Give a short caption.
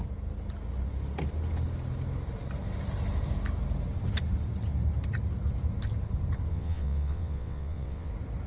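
Steady low rumble of a car's engine and road noise heard from inside the cabin, with a few light clicks and rustles now and then.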